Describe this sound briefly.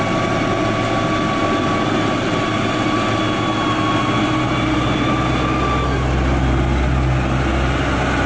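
Diesel engine of a Changlin PY190H motor grader running steadily as it grades, with a steady whine over the engine hum.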